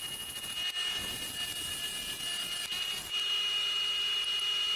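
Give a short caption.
Wood lathe running with a steady high whine, while sandpaper held by hand is pressed against the spinning wooden workpiece at intervals, adding a rough hiss that comes and goes.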